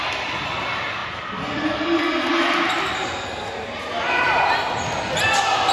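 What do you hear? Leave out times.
Basketball bouncing on a gym court amid many voices from players and crowd, echoing in a large hall.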